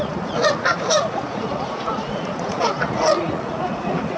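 Waterfowl giving about six short, loud calls, in an uneven run: three close together about a second in, two more near three seconds, and one near the end.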